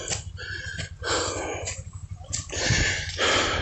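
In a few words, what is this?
breathing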